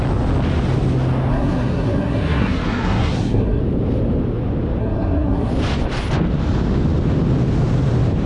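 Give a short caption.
Loud, steady rush of freefall wind buffeting a helmet-mounted camera's microphone during a skydive.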